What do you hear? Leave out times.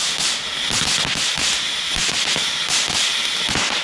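Ground fountain firework burning.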